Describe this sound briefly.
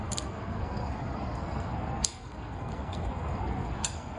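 Creek water running steadily over a shallow, rippling bed, with a low rumble underneath. Three short sharp clicks or snaps cut through.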